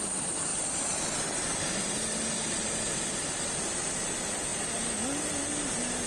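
Steady hiss of a small LPG cylinder camping stove's burner under a pot of boiling rice, with a thin, high, constant hiss above it.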